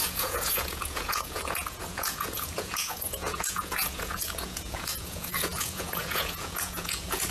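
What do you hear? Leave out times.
Close-up chewing and biting of deep-fried brown-sugar glutinous rice cakes (ciba) with a crisp crust and runny syrup filling: a dense run of small crunches and wet mouth clicks.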